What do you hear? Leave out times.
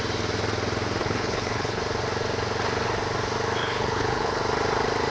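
Motorcycle engine running steadily under way.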